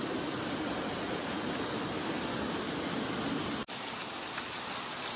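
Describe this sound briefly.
Small waterfall pouring over rocks into a stream pool.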